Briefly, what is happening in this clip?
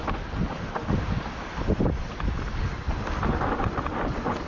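A mountain bike riding fast down a dirt trail: wind buffets the microphone while the tyres rumble over the ground and the bike knocks and rattles over bumps again and again.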